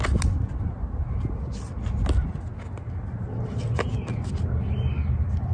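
Tarot cards handled and fanned through by hand: scattered light clicks and slides of card stock as the cards are spread, over a steady low rumble.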